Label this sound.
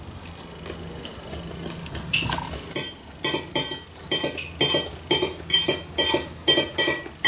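cutlery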